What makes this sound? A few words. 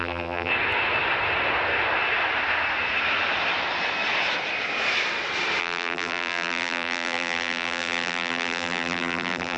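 jet airliner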